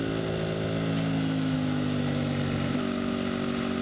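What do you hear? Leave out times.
Ducati 848's 849 cc L-twin engine at racing speed, its note climbing, breaking off and dropping again several times as the bike accelerates, shifts and slows through the corners.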